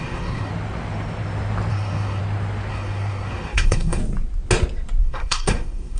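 Steady outdoor background with a low hum. About three and a half seconds in it gives way to a handful of sharp drips or taps on a ceramic sink, the loudest near four and a half seconds in.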